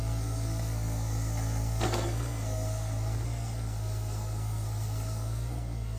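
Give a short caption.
SANY SY35U mini excavator's diesel engine running steadily under working load, a thin whine wavering slightly over the engine drone as the boom and bucket move dirt.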